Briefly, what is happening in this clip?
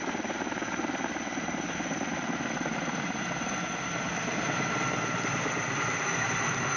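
Sikorsky S-64 Skycrane heavy-lift helicopter running at power, its twin turbines whining high and steady over the rotor noise.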